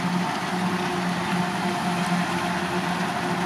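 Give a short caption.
Krone BiG X 530 self-propelled forage harvester chopping maize, its engine, cutterhead and blower running steadily, with the tractors hauling the silage trailers alongside.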